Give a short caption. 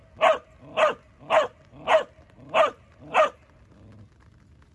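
Border collie barking on a silent cue: a quick run of about eleven sharp barks, a single bark.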